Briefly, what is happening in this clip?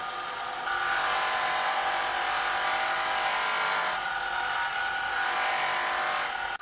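Electric bench grinder running with a steady whine while a steel knife blade is ground and polished against its abrasive wheel; a hissing grinding sound comes and goes as the steel is pressed to the wheel and lifted off.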